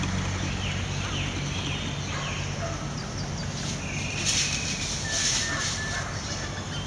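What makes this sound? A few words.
vehicle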